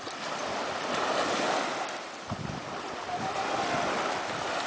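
Sea waves washing onto a beach: a steady hiss of surf that swells and eases.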